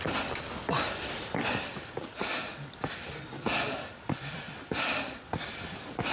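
Footsteps climbing steep stone stairs, a step about every two-thirds of a second, with heavy breathing puffing between them.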